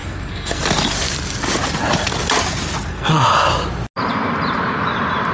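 A man's breathy sigh about three seconds in, over the rustle of him walking with a backpack. After a sudden cut, a steady faint hum of distant road traffic at a roundabout junction.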